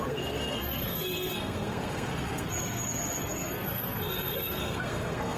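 Steady road traffic noise with short vehicle horn toots, about a second in and again a little past four seconds.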